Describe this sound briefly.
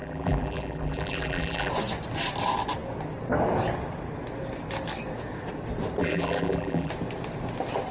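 Plastic sheeting and cardboard packing being handled and rustled, with scattered sharp knocks.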